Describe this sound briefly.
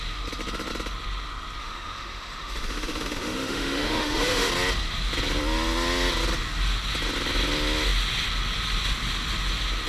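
Suzuki RM 250 two-stroke dirt bike ridden hard, its engine revving up again and again as it pulls through the gears, the pitch climbing and dropping back at each shift. Heavy wind rumble on the helmet camera's microphone runs under it.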